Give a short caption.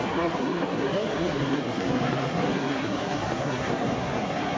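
Iyo Railway Type 50 streetcar rolling along street track with a steady rumble.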